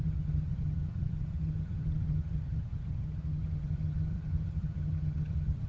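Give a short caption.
2014 Subaru Forester 2.5i driving slowly along a rough dirt trail, its engine and tyres making a low, steady drone.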